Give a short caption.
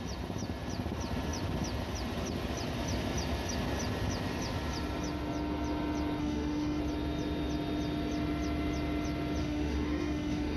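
Helicopter engine and rotor noise heard from inside the cabin: a loud, steady drone with a fast, even ticking.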